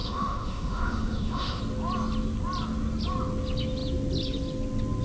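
Birds calling over and over, about two short calls a second, dying away about halfway through, over a faint steady drone.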